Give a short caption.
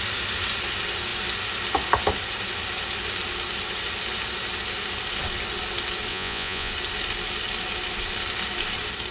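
Beef steak searing in hot oil in a cast-iron skillet.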